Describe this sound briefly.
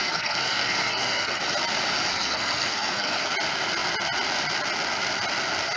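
Ground-mounted firework wheel's spark fountains burning.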